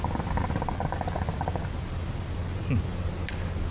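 Hookah water bubbling in a quick, soft rattle as the smoker draws on the hose, dying away after about two seconds. A brief falling squeak and then a single sharp click follow near the end.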